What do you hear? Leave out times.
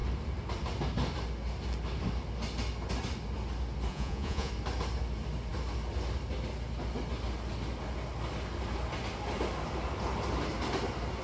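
Hankyu 1000-series electric commuter train running, heard from inside the car by the doors.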